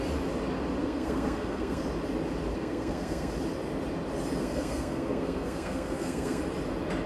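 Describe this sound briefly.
Interior running noise of an 81-760/761 'Oka' metro car moving through a tunnel: a steady rumble of wheels on rail with a droning hum.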